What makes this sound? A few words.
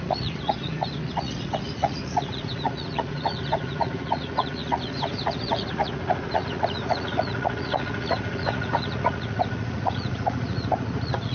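chicken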